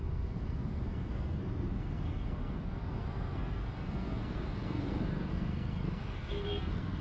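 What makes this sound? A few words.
car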